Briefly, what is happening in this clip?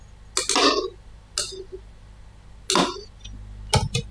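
Computer mouse buttons and keyboard keys clicking: about seven short, sharp clicks at irregular intervals over a faint low hum.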